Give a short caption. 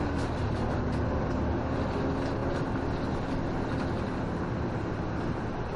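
A city bus under way, heard from inside the cab: steady engine hum and road noise, with a few faint light ticks.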